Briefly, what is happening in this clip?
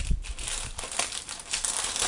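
Plastic crinkling as small plastic bags of diamond-painting resin drills are handled and sorted over a plastic-wrapped canvas.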